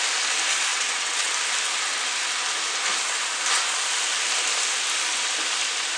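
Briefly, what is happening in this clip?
Chicken, diced vegetables and couscous sizzling in a stainless-steel frying pan over medium heat as they are stirred with a wooden spoon: a steady frying hiss.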